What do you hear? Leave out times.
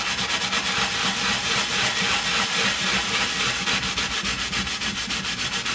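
ENJO kitchen scrub pad scrubbing the stained bottom of a pot coated in watery marble paste: a continuous rasping rub made of rapid, even strokes.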